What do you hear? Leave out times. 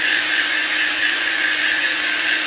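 Small handheld hair dryer running steadily on its low setting: an even rush of air with a low hum and a higher whine.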